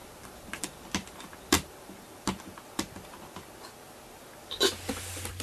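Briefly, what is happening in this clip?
Cats moving about, with scattered light clicks and scratches from paws and claws at irregular intervals.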